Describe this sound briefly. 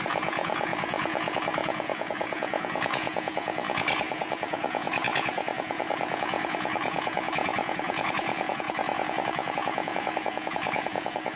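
Freshly overhauled Dongfeng R175A single-cylinder diesel engine running steadily, its fast even firing beat going throughout, with a few sharper knocks now and then.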